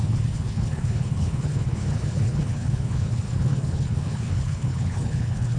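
A motor vehicle engine idling steadily, heard as an even low rumble.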